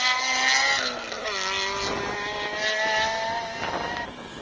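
Rally car engine revving hard as the car passes and pulls away; the pitch falls sharply about one and a half seconds in, then climbs again before falling once more near the end.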